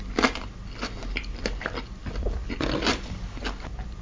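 A person chewing a mouthful of sushi: faint, irregular short clicks of the mouth.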